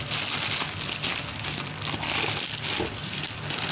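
Plastic courier mailer bag crinkling and rustling as hands grip and pull at it, a dense run of small crackles.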